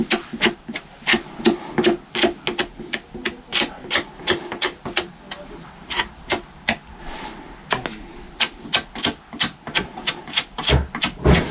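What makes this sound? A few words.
tapping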